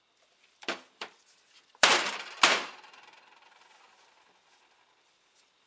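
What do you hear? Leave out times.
Plastic pitchers and containers knocked and set down on a metal worktop: a couple of light clunks.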